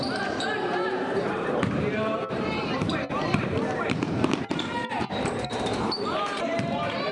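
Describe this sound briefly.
Basketball game sound in a school gym: many voices of spectators and players talking and calling out, with a basketball bouncing and hitting the hardwood floor again and again.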